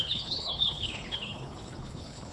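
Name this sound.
songbird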